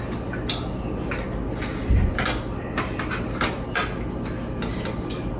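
Wooden spatula stirring chicken pieces in a pot, giving scattered soft clicks and knocks against the pot. The loudest is a dull knock about two seconds in, followed by a few sharper clicks.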